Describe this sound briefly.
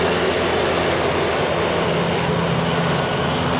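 Khius-project coast guard hovercraft running across ice: a loud, steady roar from its ducted air propeller and engine.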